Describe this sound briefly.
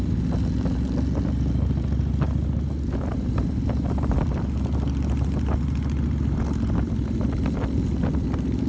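Motorcycle engine running steadily while riding, with wind buffeting the microphone.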